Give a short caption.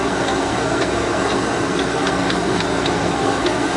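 iPad mini on-screen keyboard clicking as keys are tapped.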